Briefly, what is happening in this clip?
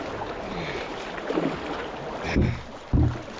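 Fast river water rushing steadily around a canoe being paddled toward the bank.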